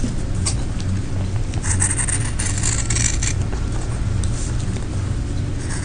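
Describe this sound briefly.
Scissors cutting through folded fabric.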